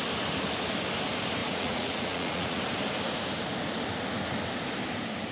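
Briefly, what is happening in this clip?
Steady rush of water pouring through the disused hydro dam.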